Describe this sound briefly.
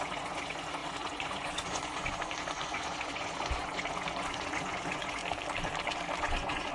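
Pot of egusi soup simmering: steady bubbling and crackling, with a low steady hum underneath.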